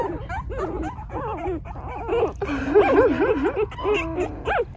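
Three-week-old Cavalier King Charles Spaniel puppy whimpering in a run of short, wavering cries.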